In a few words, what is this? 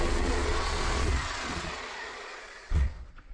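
angle grinder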